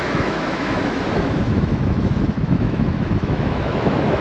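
Wind buffeting a camera microphone held out of a moving car's window: a steady, loud rushing noise with a low rumble.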